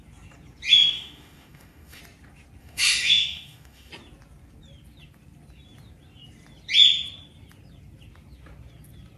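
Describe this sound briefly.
Sparrow nestling chirping.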